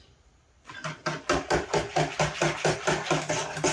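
Wire whisk beating liquid in an enamel bowl: a fast, even run of clicks and splashes, about five strokes a second, starting about a second in.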